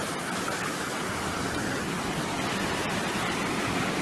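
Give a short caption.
Ocean surf.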